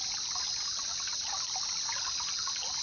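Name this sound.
water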